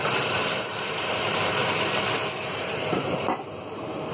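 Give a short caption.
Cubed butternut squash sizzling and bubbling in a hot stainless steel pot, stirred with a spatula.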